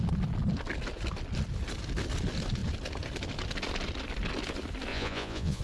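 Commencal Meta TR 29 mountain bike riding down a rough, rocky trail: tyres rolling and knocking over stones and the bike rattling in a dense, irregular run of clicks, over a low rumble of wind on the microphone.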